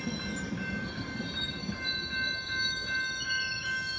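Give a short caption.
COASTER commuter train's bilevel passenger cars rolling past at close range: a steady low rumble of wheels on rail, with a high-pitched, sustained wheel squeal over it.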